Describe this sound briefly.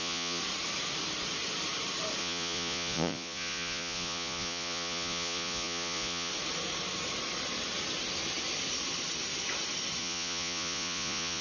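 Sawmill machinery running steadily, heard as a loud, even hiss.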